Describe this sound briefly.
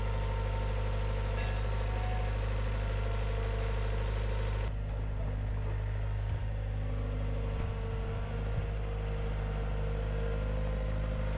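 Gehl CTL60 compact track loader's diesel engine running steadily at idle.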